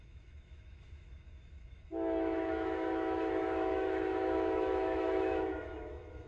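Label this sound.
train horn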